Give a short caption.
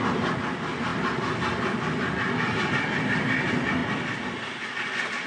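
VR class Tk3 2-8-0 steam locomotive pulling away with regular exhaust chuffs and steam hiss, the beats quickening as it gathers speed.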